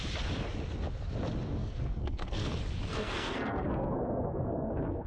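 Wind rushing over the microphone and water spray from a wakeboard riding at speed behind a cable. The high hiss thins out about two-thirds through, and the rush drops away sharply at the very end.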